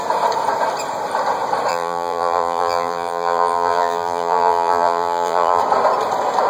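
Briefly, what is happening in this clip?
G-scale model trains running: a steady, rattling mechanical whir of geared locomotive drives, full of fine clicks.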